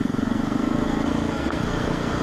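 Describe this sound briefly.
CCM 644 R30 supermoto's single-cylinder engine running at low revs, swelling in several short bursts of throttle and dropping back between them. Tyres crackle over the stony dirt track.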